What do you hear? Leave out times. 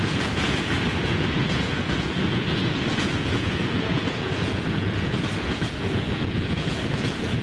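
Mixed freight train cars rolling past close by: a steady, loud rumble of steel wheels on the rails, with faint repeated clacks, that holds even throughout.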